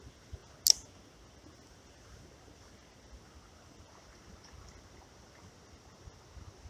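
A single sharp click from a spinning reel about a second in, as a cast goes out, over a faint steady high hiss.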